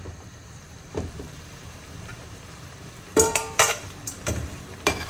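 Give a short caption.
Metal spoon and perforated skimmer scraping and knocking against an aluminium frying pan as mantis shrimp are turned in hot oil, with a low sizzle underneath.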